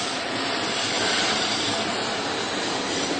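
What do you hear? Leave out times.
Low-floor streetcars passing close by on street track: their steel wheels run on the rails with a loud, high hiss and a scraping, squealing edge.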